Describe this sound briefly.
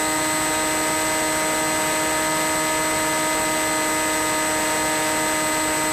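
Electric motor and propeller of a Skywalker FPV plane running at a steady cruise throttle, heard through the onboard camera's microphone as a constant hum with hiss; the pitch holds steady throughout.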